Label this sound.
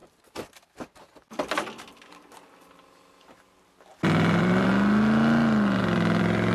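car engine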